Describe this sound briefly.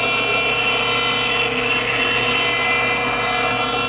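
Bandsaw resawing a solid cherry board into two thin strips: the saw runs steadily with the hiss of the blade cutting through the wood.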